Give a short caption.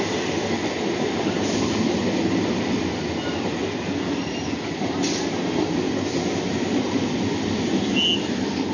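Electric multiple unit (EMU) local train sounding its horn in one long blast.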